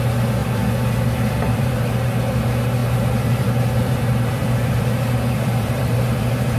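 Steady low hum of a running kitchen appliance, with one faint click about a second in.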